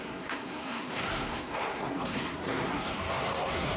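Otis Gen2 elevator's automatic sliding doors opening at the landing, with a low running rumble and a few light clicks.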